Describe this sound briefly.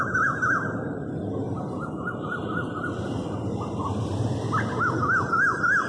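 A cuckoo crying over and over.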